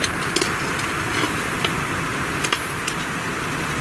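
Knife blade carving a bow notch into a wooden stick: a few short, sharp clicks of the blade cutting into the wood, the loudest about two and a half seconds in, over a faint steady hiss.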